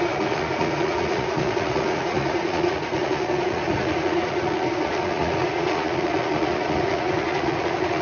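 Loud, continuous festival din: fast, unbroken dhol drumming blended with the noise of a large crowd, running evenly without a break.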